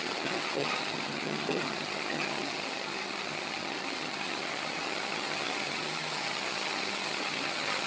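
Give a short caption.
Heavy rain and strong wind of a microburst storm: a steady, dense downpour.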